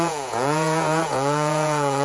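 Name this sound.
chainsaw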